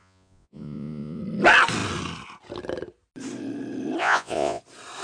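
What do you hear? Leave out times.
Animal cries and harsh, rasping vocal sounds in short separate bursts, cut one after another with sudden breaks between them.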